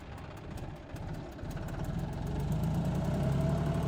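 John Deere 5310 tractor's three-cylinder diesel engine running, growing louder from about two and a half seconds in as the tractor pulls off with the reversible plough set into the soil.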